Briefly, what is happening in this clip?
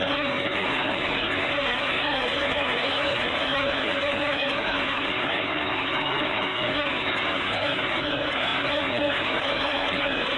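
RC airplane's motor and propeller running loudly at steady cruise, heard from the onboard camera over a constant rush of noise.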